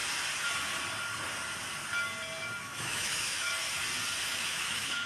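Steam locomotive hissing loudly as it vents steam while moving slowly. There are two long hisses, with a short break about two and a half seconds in, and the hiss fades near the end.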